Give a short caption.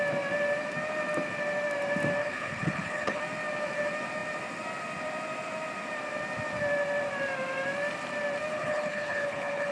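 Motor of a push-button trailer-roof snow removal system whining steadily as it clears snow off the roof, its pitch wavering slightly.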